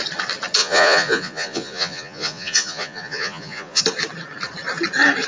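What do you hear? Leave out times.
Eating sounds.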